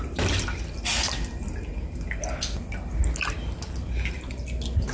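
Water splashing and dripping in a plastic basin as cleaned pomfret fish are rinsed and water is poured in from a mug, in several separate splashes.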